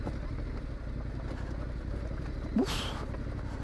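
Yamaha Ténéré adventure motorcycle's engine running at steady low revs on a delicate, steep loose-gravel descent.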